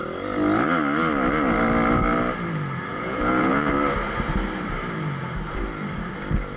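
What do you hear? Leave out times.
Honda CRF250R's single-cylinder four-stroke engine revving up and falling back again and again as it is ridden around a motocross track, with occasional sharp knocks.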